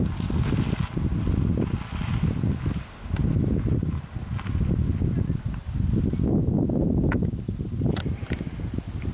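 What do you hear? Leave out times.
A car drives past close by.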